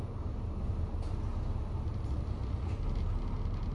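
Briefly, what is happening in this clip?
Alexander Dennis Enviro400 double-decker bus's diesel engine idling at a stop, heard from inside on the upper deck.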